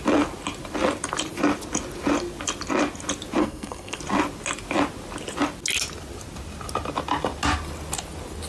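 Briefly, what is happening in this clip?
Close-up chewing and biting of chunks of white chalk coated in brown clay paste.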